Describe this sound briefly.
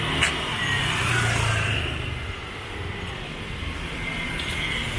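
City street traffic: a steady engine rumble.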